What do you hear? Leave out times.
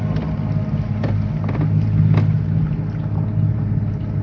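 A small boat's motor running at a steady pace, a constant low drone, with a few short clicks over it.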